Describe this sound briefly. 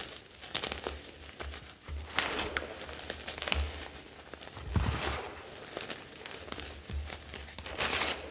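Reformed gym chalk crushed by hand in a bowl: handfuls of pressed chalk powder squeezed and crumbled.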